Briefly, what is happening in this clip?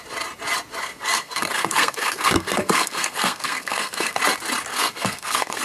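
Folding bow saw cutting through a log with rapid back-and-forth strokes in a steady rhythm.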